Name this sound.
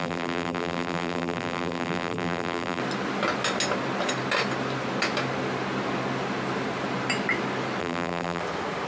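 metal parts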